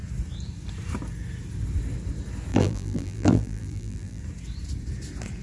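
Two sharp knocks about two-thirds of a second apart, a little before the middle, over a low steady rumble.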